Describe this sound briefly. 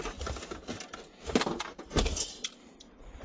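Scrap metal being handled: irregular clattering, clinks and knocks, with a few louder bangs scattered through and quieter stretches between.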